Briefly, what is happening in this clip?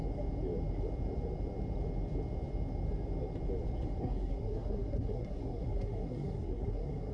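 Cabin noise inside a McDonnell Douglas MD-88 at taxi idle: steady rumble of its rear-mounted Pratt & Whitney JT8D engines.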